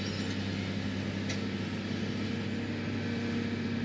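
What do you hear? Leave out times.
Demolition excavator's diesel engine running under load at a steady, loud drone while its hydraulic arm works its grab.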